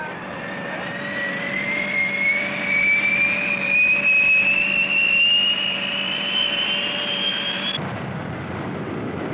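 B-58 Hustler's General Electric J79 turbojet spooling up: a turbine whine that rises steadily in pitch for about eight seconds over a steady lower hum, then cuts off suddenly. A broader rushing jet noise builds near the end.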